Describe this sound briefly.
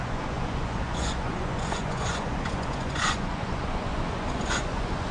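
Fishing reel clicking in short, irregular runs while a hooked fish is being played, over a steady low rumble.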